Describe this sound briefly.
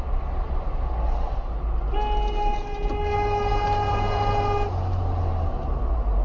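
Steady road and engine noise inside a moving car.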